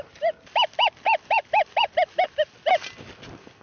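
German Shepherd dog whining in a rapid series of short, high yelps that rise and fall in pitch, about four a second, stopping about three seconds in.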